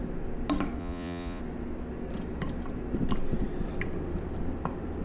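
Thick meat sauce being spread and pushed around the bottom of a glass baking dish with a utensil: wet squishing with small scrapes and taps, and one sharper tap about half a second in.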